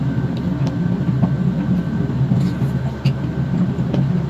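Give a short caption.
A steady low mechanical rumble.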